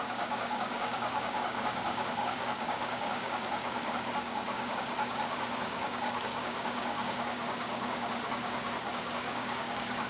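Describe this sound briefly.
HO-scale model tank cars rolling along the layout's track: a steady clattering rattle of small metal wheels on rail, with a constant low hum underneath.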